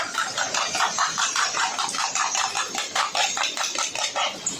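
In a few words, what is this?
whisking and stirring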